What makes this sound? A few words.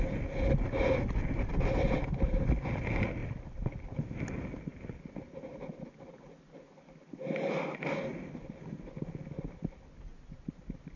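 wind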